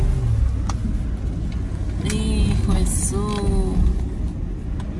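Car's road noise heard from inside the cabin: a steady low rumble of tyres running over a flooded, wet road.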